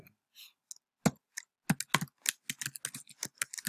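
Typing on a computer keyboard: a quick, irregular run of keystrokes that starts about a second in.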